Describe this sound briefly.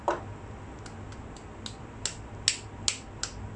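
Wooden spatula stirring sticky, syrup-coated boondi in a nonstick pan.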